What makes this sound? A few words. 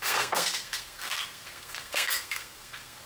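electric drill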